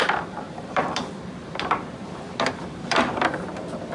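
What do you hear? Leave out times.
Foosball in play on a homemade table: irregular sharp clacks and knocks as the ball strikes the figures and the table walls and the rods are jerked and spun, some in quick flurries.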